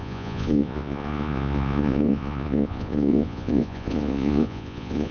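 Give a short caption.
2019 KTM 300 XC-W TPI's fuel-injected two-stroke single-cylinder engine being ridden hard, revving up and down in short bursts as the throttle is opened and closed, with several quick rising whines as it pulls.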